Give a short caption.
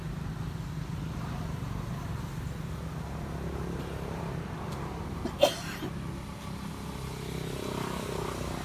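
A steady low motor rumble, like an engine running at a distance.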